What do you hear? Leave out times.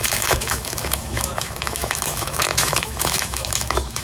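Clear plastic packaging bag crinkling and crackling faintly in the hands as it is folded and handled, in quick irregular crackles.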